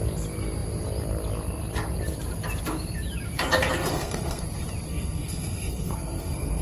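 A railway semaphore signal's arm swinging back to the stop position, heard as a brief mechanical rattle about three and a half seconds in, over a steady low rumble.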